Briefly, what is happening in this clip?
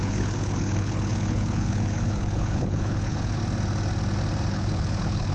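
Swaraj 963 FE tractor's diesel engine running steadily under load, driving a multicrop thresher through its PTO.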